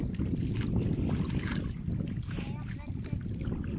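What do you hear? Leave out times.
Wind buffeting the phone's microphone on open water as a steady low rumble.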